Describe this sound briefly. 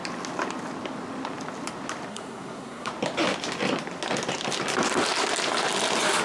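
Clear plastic wrapping on a folded cat carrier crinkling as it is held up and handled.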